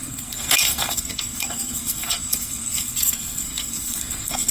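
Webbing strap being threaded through a triglide and buckle hardware by hand: scattered light clicks and rustles, with one sharper click about a second in.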